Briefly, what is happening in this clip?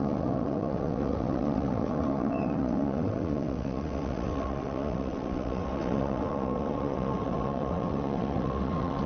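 Boeing 747-8 freighter's four GEnx jet engines at takeoff climb power, a loud steady roar with a faint whine slowly falling in pitch as the aircraft passes overhead.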